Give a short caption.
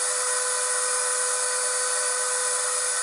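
Vacuum cleaner running continuously at constant speed: a steady rushing hiss of air with a steady motor whine over it, thin in the low end and without change.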